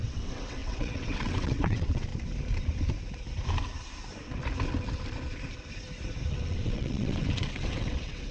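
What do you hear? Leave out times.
Wind rushing over the camera microphone and tyres rolling on a dirt trail as a Santa Cruz Hightower mountain bike descends at speed, with sharp knocks and rattles from the bike over bumps.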